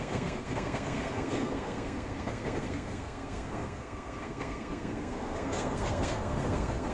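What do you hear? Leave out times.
Running noise inside motor car MoHa 203-122 of an ex-JR 203 series chopper-controlled electric multiple unit: a steady rumble of traction motors and wheels on rail.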